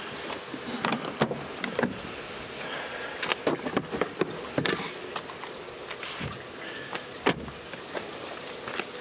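Water being poured into a truck's radiator, sloshing and splashing, with irregular knocks and clatter of handling every second or two.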